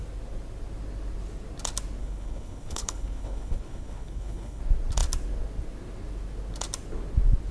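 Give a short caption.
Canon EOS M50 shutter firing seven single shots at uneven intervals, each a sharp double click.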